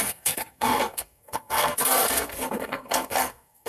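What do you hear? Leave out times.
Bent steel-wire leg being jammed through the holes of a portable gas grill's metal firebox.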